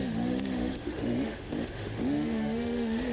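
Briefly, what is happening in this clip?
Off-road dirt bike engine being ridden hard, its revs rising and falling again and again as the throttle is worked and the gears change.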